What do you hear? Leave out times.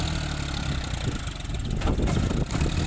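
John Deere 5042D tractor's three-cylinder diesel engine running hard under load, its pitch rising and falling, as it strains to pull a loaded trolley out of deep mud.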